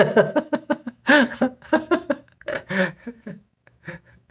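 A man laughing in a run of short bursts that trail off into quieter chuckles.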